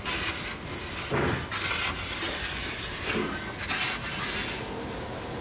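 Thin wooden strips being handled and shifted on a workbench: quiet rubbing and light wood knocks, the loudest about one and a half seconds in.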